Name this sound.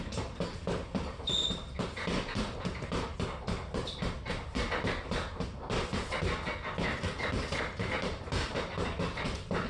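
punching bag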